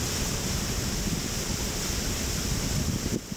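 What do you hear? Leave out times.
Steady wind rushing over the microphone with a low rumble underneath.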